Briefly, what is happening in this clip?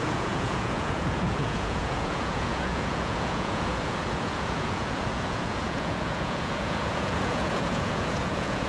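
Ocean surf washing in over a lava-rock shore as a steady rush, with wind on the microphone.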